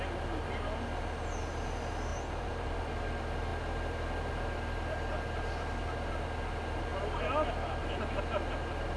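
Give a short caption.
Mobile crane truck's diesel engine running steadily with a low, even hum, faint voices underneath.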